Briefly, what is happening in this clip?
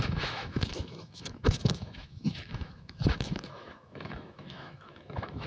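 Plastic toy train track and toy trains being handled on carpet: scattered clicks, knocks and scraping, with short rustling bursts.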